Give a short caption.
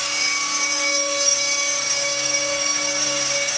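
Align T-Rex 600 electric RC helicopter hovering: a steady high whine from its electric motor and drive over the rush of the spinning rotor blades.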